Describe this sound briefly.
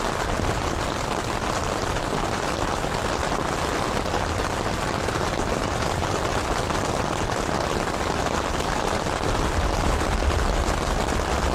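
Steady rain from a mountain thunderstorm, a dense hiss of drops.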